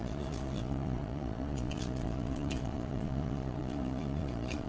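Steady machine hum, with a few faint ticks of a knife as it cuts in around a fish's fins.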